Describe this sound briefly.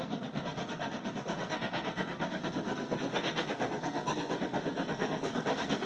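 NSW 35 class 3526 and 36 class 3642 steam locomotives double-heading a train, their exhaust beats and running gear growing steadily louder as they approach and pass.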